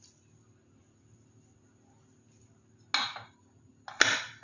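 Two short metallic clinks about a second apart, the second louder, as the weight valve (whistle) of a Prestige aluminium pressure cooker is set down onto the vent pipe of its lid.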